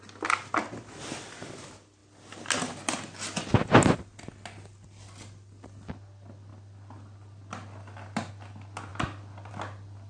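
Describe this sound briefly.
Cardboard toy box and its plastic packaging being handled by a child: irregular crinkling, rustling and clicking of cardboard and plastic.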